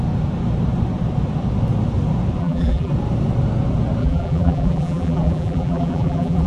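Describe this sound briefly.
Steady low rumble and hum of electric trains standing at a station platform, heard from inside a passenger car.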